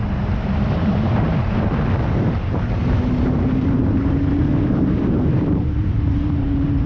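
Motorcycle engine running at cruising speed under heavy wind rush on the microphone, its note rising a little about two and a half seconds in and easing back down after about six.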